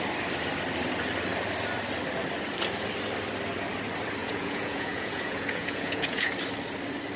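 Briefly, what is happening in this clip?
Steady rumble of an idling diesel truck engine, with a few short sharp knocks.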